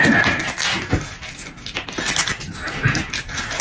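A short high-pitched whine at the very start, then dried red chili peppers broken and crumbled between the fingers: scattered faint crackles and rustles.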